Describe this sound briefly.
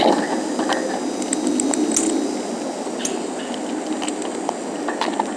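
Pygmy marmoset eating at close range: irregular small clicks and crunches of chewing over a low rustle.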